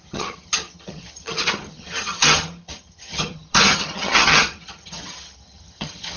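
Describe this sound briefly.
Irregular knocks, clicks and clatter of hands and tools working on a bicycle in a repair stand.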